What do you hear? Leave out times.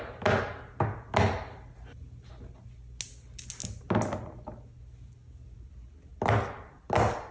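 A silicone pop-it fidget board being played by hand.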